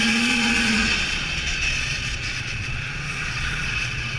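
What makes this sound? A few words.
snowmobile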